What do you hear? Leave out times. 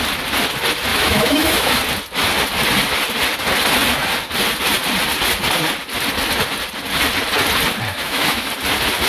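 Plastic wrapping crinkling and rustling as it is pulled and peeled off a hybrid mattress, with a few sharper crackles along the way.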